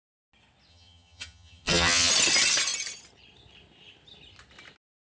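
A cast-iron gas burner being lit: a click about one and a half seconds in, then a loud rush as the gas catches for about a second and a half, dying down to a faint hiss.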